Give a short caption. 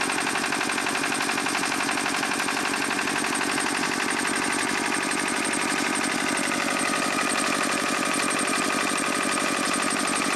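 Small engine-driven generator running steadily with a fast, even pulse.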